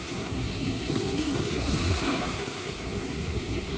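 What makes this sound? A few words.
ocean waves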